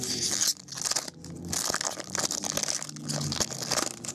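Foil wrapper of a Chrome football trading-card pack crinkling and crumpling in the hands as it is handled and torn open. It gives quick, irregular crackles, with a short lull about a second in.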